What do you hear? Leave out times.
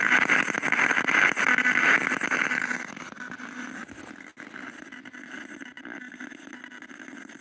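Spirit box (ghost box) radio sweeping and giving out rasping static through its small speaker.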